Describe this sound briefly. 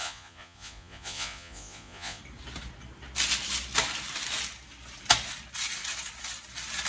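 Paper wrapping crinkling and rustling in irregular bursts as a bundle of tortillas is unwrapped and handled, with a few sharp clicks.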